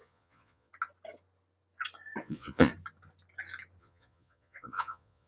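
Scattered small clicks and crinkles of fast-food packaging and dipping-sauce cups being handled at the table, mixed with chewing.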